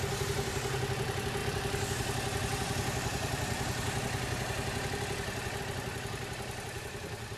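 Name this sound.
motorcycle engine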